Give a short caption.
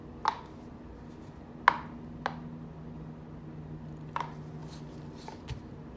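A few sharp clicks and taps of plastic paint cups being handled.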